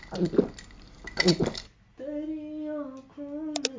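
Clinks of dishes and cutlery, with a brief voice. From about halfway a voice holds long sung notes, and two quick sharp clicks come near the end.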